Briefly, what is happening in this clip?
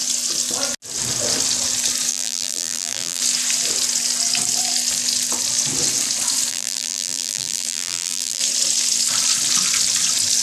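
Whole prawns frying in hot oil in a pan, their first side cooking: a steady sizzling hiss with scattered small crackles.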